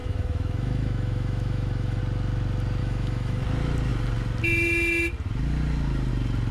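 Motorcycle engine running steadily on the move, with one short horn blast about four and a half seconds in, lasting about half a second.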